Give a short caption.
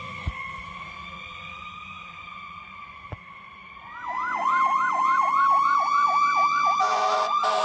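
Fire engine sirens and air horns: a wavering wail.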